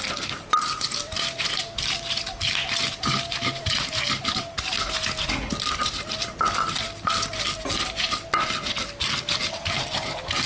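Kitchen utensil work: repeated knocking and scraping of a hard tool against a hard surface, several strokes a second, with a few sharper clacks.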